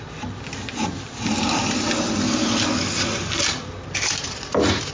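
Lie-Nielsen No. 62 low angle jack plane taking a shaving along the edge of a 2x4, a rasping stroke of about two seconds that ends in a click. A sharp knock follows near the end as the plane is set down on the wooden benchtop.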